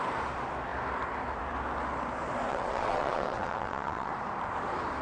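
Road traffic on the A14 crossing the Orwell Bridge, cars and trucks passing close by: a steady rush of tyre and engine noise with a low rumble, rising and falling as vehicles go past.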